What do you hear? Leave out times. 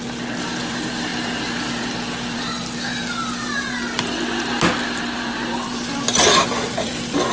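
A metal serving spoon knocking against the pot and plate as fettuccine is dished up.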